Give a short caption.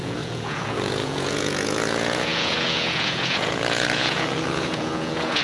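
Several pit bike engines racing, revving up and down and overlapping as the bikes ride the course. A steady low drone runs underneath.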